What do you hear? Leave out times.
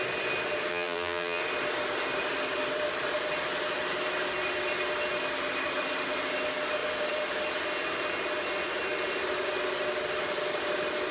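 Steady mechanical drone: a constant, even noise with several unchanging hum tones.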